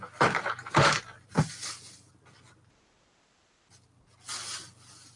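Plastic bag rustling and crinkling as it is handled, in a cluster of sharp bursts with a thump among them, then a shorter rustle about four and a half seconds in.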